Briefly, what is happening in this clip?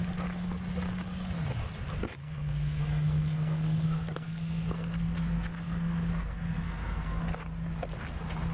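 Rumbling wind and rubbing noise on a camera strapped to a walking dog, with scattered knocks from its movement.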